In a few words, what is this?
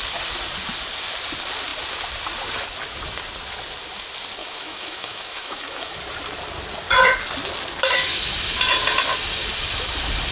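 frying steak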